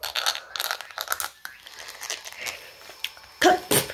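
A pink plastic toothbrush scrubbing back and forth on teeth in quick scratchy strokes, several a second, growing fainter after about a second and a half.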